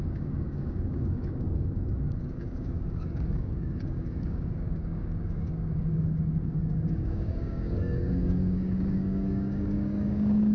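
Toyota 4A-GE 20-valve four-cylinder engine of an AE101 Corolla GT, heard from inside the cabin on the move over steady tyre and road noise. It holds steady revs at first, then from about seven and a half seconds in climbs in pitch as the car accelerates.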